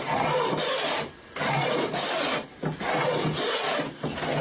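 Hand plane taking repeated strokes along a wooden board, each stroke a rasping swish about a second long with short pauses between, about three in a row, shaving the frame stock flat.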